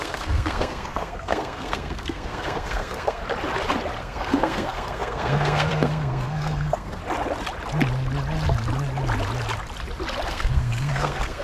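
Kayak paddle blades dipping and splashing in calm sea water, with water lapping at the hull of a sit-on-top fishing kayak. A low, wavering hum comes and goes in the second half.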